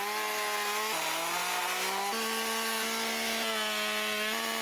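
Two-stroke gas chainsaw with a 20-inch bar, clamped in a chainsaw mill, running at full throttle as it rips lengthwise through a log. The engine note drops under load about a second in, climbs back after two seconds, and drops again near the end.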